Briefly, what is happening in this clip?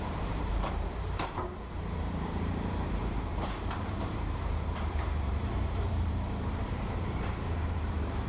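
Steady low vehicle rumble inside a Eurotunnel shuttle carriage.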